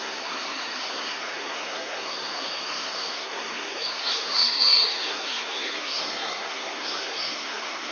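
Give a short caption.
Steady rushing of a river.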